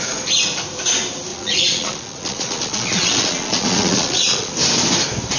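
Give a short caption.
Soft, irregular rustling.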